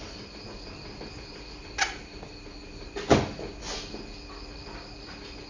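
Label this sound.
monkey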